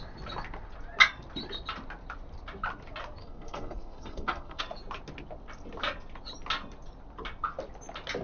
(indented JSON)
{
  "title": "Sand, Umeå. Moored - Sand, Umeå. Moored boats#2",
  "date": "2011-05-05 11:26:00",
  "description": "Small boats gently rocking, tied up on a small marina. The small boats are used to get to the nearby island across the river where some local people from Umeå have weekend cottages.",
  "latitude": "63.77",
  "longitude": "20.31",
  "altitude": "12",
  "timezone": "Europe/Stockholm"
}